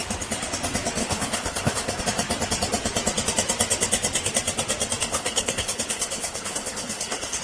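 Honda XR250 Motard's air-cooled single-cylinder four-stroke engine idling through an aftermarket Barrel 4 silencer: a steady, even beat that grows somewhat louder in the middle and eases off again.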